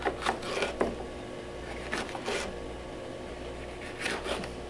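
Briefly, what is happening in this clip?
Knife cutting bell peppers on a cutting board.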